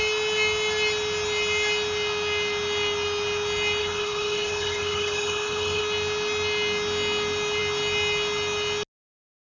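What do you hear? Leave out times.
Handheld rotary tool with a sanding drum whining at high speed as it sands filler on a diecast model car body.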